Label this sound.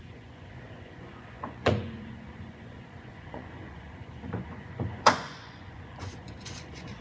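clutch linkage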